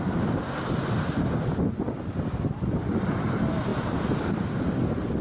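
Strong wind buffeting the microphone: a loud, irregular, gusting rumble with a hiss over it.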